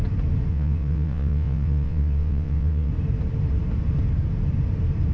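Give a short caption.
Steady low rumble of airliner cabin noise as an Airbus A350-1000 taxis after landing, its Rolls-Royce Trent XWB engines at idle, with a steady hum running through it.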